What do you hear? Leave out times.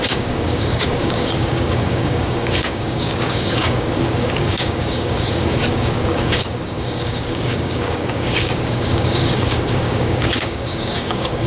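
Paper trivia cards flipped off a stack one at a time.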